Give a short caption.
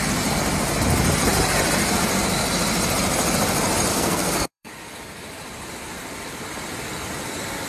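Helicopter engine and rotor noise, a loud steady rush.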